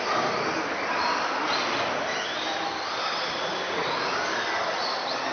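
Several electric off-road RC buggies racing at once, their motors whining in overlapping glides that rise and fall in pitch as the drivers throttle up and back off.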